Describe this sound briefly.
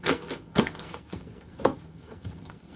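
Clothes and small items being pushed and rearranged by hand inside an open hard-shell suitcase: rustling of fabric and packaging with irregular clicks and knocks against the case.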